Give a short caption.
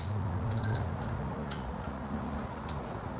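Light metal clicks and ticks of a hex key turning the small Allen bolts that hold the distributor rotor on a BMW M20 engine, over a steady low hum that runs throughout.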